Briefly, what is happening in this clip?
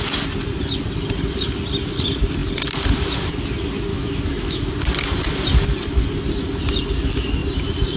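Grass and plant stems being handled and snapped by hand, with several short crackling rustles over a low steady outdoor background and a few faint chirps.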